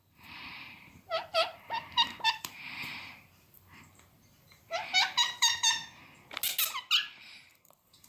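Indian ringneck parakeet making short, high squeaky chirps in two quick runs, about a second in and again about five seconds in, with soft breathy hisses between them. Two sharp clicks come near the end.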